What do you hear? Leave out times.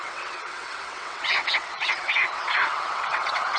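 Small birds chirping and calling in quick runs of short, high notes over a steady background hiss.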